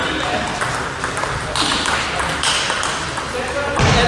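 Table tennis ball clicking off bats and the table in a rally, a few sharp hits spaced irregularly about a second apart, echoing in a large hall.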